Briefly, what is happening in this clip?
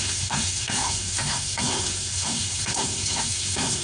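Chopped onion frying in oil in a nonstick pan, with a light sizzle under the irregular scrapes and taps of a wooden spatula stirring it against the pan.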